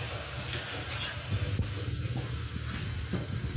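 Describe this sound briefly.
Ghee sizzling on a hot flat tawa griddle while a metal spatula scrapes under a corn-flour roti and lifts it off.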